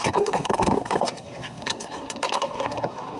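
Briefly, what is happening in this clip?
Wrench work on a headlight-pod nut: a few scattered clicks and knocks of metal tools.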